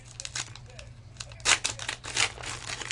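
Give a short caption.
A trading card pack wrapper being torn open and crinkled in the hands.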